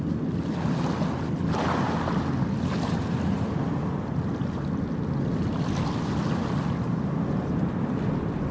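Steady low rumble of the passenger ship KM Labobar's engines as it gets under way, mixed with wind buffeting the microphone. Two louder hissing surges come about one and a half seconds in and again near the end.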